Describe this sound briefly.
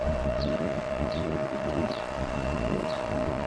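Distant jet airliner on approach, taken to be the Icelandair Boeing 737 MAX 9: a steady held engine tone over a low rumble.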